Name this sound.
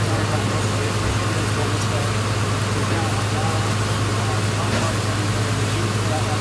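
car horn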